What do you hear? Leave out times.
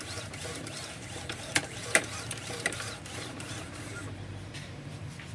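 Scattered clicks and knocks of hands handling an opened Epson LX-300+ dot matrix printer's print head carriage and rail while it is wiped clean, over a low steady hum.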